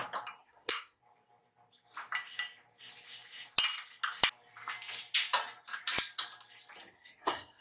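Small steel bracket pieces clinking and clattering as they are handled against a steel bench vise and workbench: irregular metallic knocks and scrapes, with a louder clank near the end.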